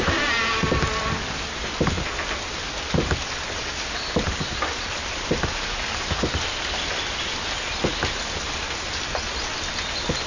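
Slow footsteps on wooden floorboards, about one step a second, over a steady soft hiss.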